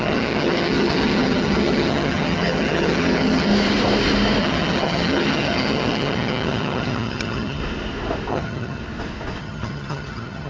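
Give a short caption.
EN57 electric multiple unit running on the rails, its wheels clicking over rail joints over a low steady hum.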